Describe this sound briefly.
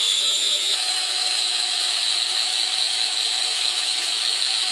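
Electric angle grinder running steadily with a high whine, its abrasive disc grinding a forged steel scissor blade.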